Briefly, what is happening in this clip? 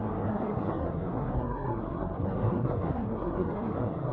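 Strong wind buffeting the camera microphone: a steady, loud noise with no breaks.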